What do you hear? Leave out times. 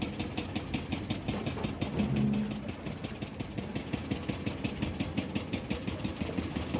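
Hyundai crawler excavator's diesel engine running with a fast, even beat while it digs and loads rock.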